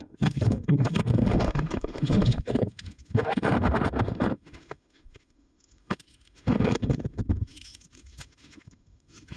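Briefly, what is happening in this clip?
Brass compression fittings and hand tools clinking and scraping in repeated bursts with short pauses, as a tee and fittings are worked onto copper pipe.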